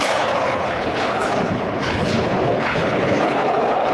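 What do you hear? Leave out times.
Skateboard wheels rolling over wooden ramps with a steady rumble, broken by several sharp clacks and thuds of the board striking and landing.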